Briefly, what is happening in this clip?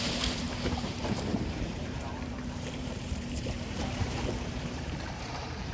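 Choppy sea waves washing and breaking in surges, with wind buffeting the microphone.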